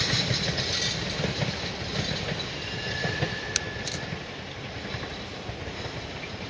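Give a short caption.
Passenger coaches of a long excursion train rolling past on the rails with a clickety-clack of wheels over the track.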